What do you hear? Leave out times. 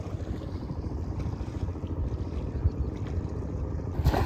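Steady low water and wind noise in shallow floodwater.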